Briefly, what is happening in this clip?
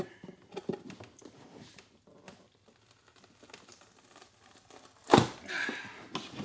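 The black plastic case of a LiFePO4 battery being worked up and off its cell pack.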